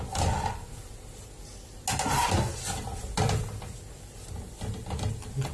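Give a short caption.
Scattered light knocks and clatter of a frying pan on the stovetop as a piadina is handled while it cooks.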